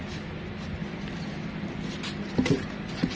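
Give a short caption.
Wood being chopped or struck with a tool.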